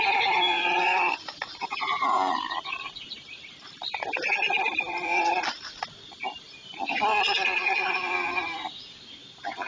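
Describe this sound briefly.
A downy white stork chick calling over and over.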